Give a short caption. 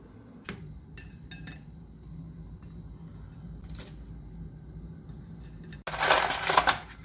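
Crisp, sugar-glazed flattened croissants (krungji) being handled and plated.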